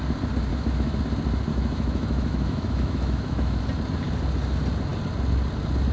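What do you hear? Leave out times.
Small railroad motorcar (speeder) engines running with a rapid, steady putter.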